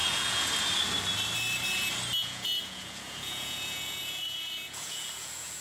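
Ride inside an auto-rickshaw in city traffic: the engine runs with a steady low drone while vehicle horns toot. About five seconds in, the traffic noise drops away to a quieter hiss.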